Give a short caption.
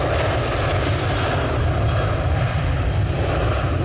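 Jet airliner engines. A steady rush fades.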